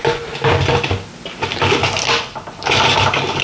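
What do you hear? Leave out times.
Irregular clunks, knocks and scrapes as a waste-oil drain barrel and its funnel top are handled and set back in place.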